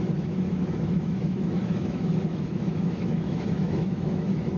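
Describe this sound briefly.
Blower-fed waste-oil burner firing into a brick furnace: a steady, even roar of the flame jet and the blower's low hum, with the burner turned up hot.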